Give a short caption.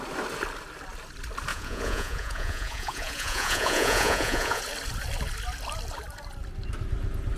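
Splashing of river water as a man wades, dunks and throws water over himself in a shallow river.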